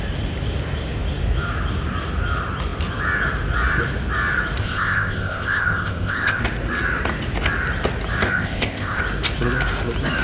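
A crow cawing over and over in an even series, about two caws a second. The calls start a second or two in and stop shortly before the end.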